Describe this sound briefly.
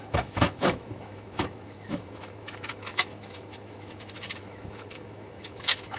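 MIG welding on quarter-inch steel plate.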